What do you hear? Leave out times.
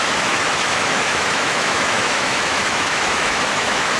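A small brook rushing and splashing over rocks and little cascades, a steady rush of water.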